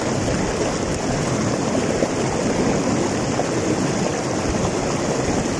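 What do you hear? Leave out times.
River water rushing and splashing over and between boulders in small cascades, a steady, unbroken rushing sound.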